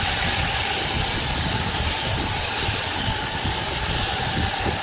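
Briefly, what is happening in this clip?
Electric wood lathe running with a steady hum while sandpaper held by a gloved hand is pressed against the spinning wooden workpiece, giving a steady sanding hiss.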